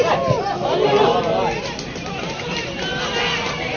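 Several voices of players and onlookers at a football match calling out and chattering over one another, with no clear words.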